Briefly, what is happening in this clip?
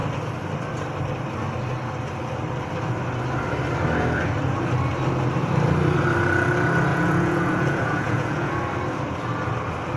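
Electric bench grinder running steadily while a thin steel saw blade is held against the wheel to grind its teeth.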